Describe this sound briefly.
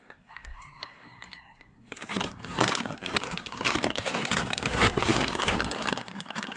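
Plastic wrapping and cardboard packaging crinkling and rustling as a new part is unpacked.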